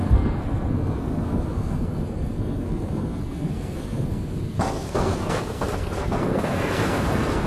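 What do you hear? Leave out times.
Thunderstorm with steady rain and rumbling thunder.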